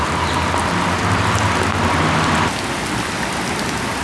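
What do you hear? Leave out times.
Wet snow and sleet falling, an even pattering hiss like light rain, with a few faint ticks of single drops.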